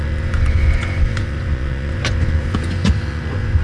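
A few light clicks and taps as a freshly caught fish is gripped and handled with a fishing glove, over a steady low hum.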